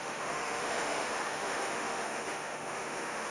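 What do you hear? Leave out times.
Model airplane in flight, heard through its onboard camera's microphone: a loud, steady rush of airflow and motor noise.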